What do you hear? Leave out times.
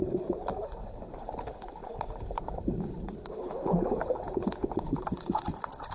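Underwater sound from an action camera held beneath the surface.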